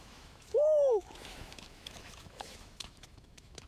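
A short, loud vocal sound, rising then falling in pitch, about a second in, followed by scattered faint clicks and taps of fishing gear being handled on the ice.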